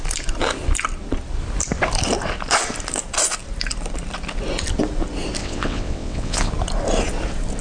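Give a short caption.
Close-miked biting and chewing of whole prawns, with the shells crunching and crackling irregularly throughout, along with wet peeling of the shellfish.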